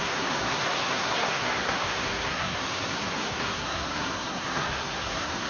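Steady rushing of a creek below in a ravine: an even, unbroken hiss of running water.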